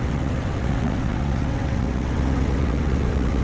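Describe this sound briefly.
Multi-crop threshing machine running steadily under load, a continuous mechanical hum with a rushing, rattling noise over it as dry soybean plants are fed in.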